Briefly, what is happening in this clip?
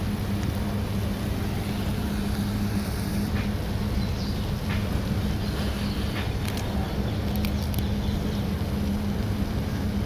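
Egg omelette frying in a grill pan: a steady faint sizzle with scattered small crackles and pops.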